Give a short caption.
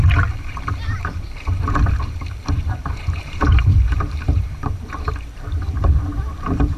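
Lake water slapping and splashing against the nose of a plastic paddleboard as it is pushed through the water, with irregular low thuds against the hull.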